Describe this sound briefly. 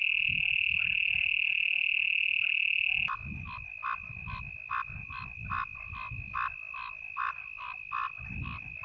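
Night chorus of crickets and frogs: a steady, high-pitched cricket trill with a train of short, rapidly repeated frog calls over it, and deep low pulses through the first two-thirds.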